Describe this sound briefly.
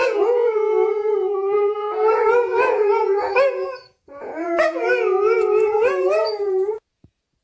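Two Alaskan malamutes howling together in long, wavering calls that rise and fall in pitch, broken into several phrases by short pauses.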